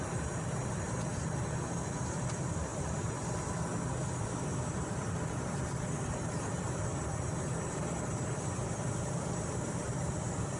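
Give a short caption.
Steady cabin noise inside a Cessna Citation Mustang jet on final approach: a low rumble of airflow and its twin Pratt & Whitney PW615F turbofans, with a thin, steady high whine over it.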